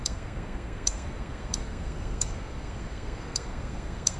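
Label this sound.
computer mouse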